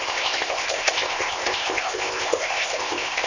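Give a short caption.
Small shallow stream trickling over stones, a steady babble of water.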